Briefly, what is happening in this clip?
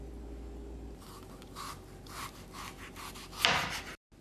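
A kitchen knife cutting through a peeled kabocha squash on a cutting board: a run of short, crisp strokes, ending in one loud chop as the blade goes through to the board. Earlier, a wooden spatula spreads soft cream onto a cupcake with a light scraping.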